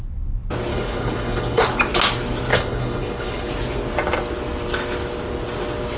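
A few sharp clicks and knocks of bike parts and tools being handled on a mountain bike in a repair stand, loudest in a cluster about two seconds in, over a faint steady hum.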